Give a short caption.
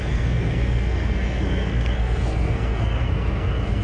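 Car driving along the road, heard from inside the cabin: a steady low rumble of engine and tyre noise.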